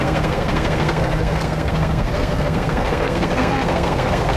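Rally car engine running hard at speed on a gravel road, heard from inside the cabin, with a steady low drone and a dense rattle of gravel and bodywork over it.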